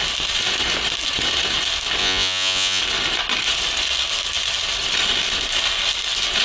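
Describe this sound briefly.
Stick-welding arc from a Pocweld MMA 200 mini inverter, set to 160 A with a 3 mm electrode, crackling and hissing steadily.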